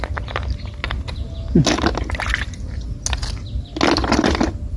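Hands scooping large freshwater snails out of shallow muddy water: water splashing and sloshing, with shells clicking against each other, in two main bursts about two seconds in and about four seconds in.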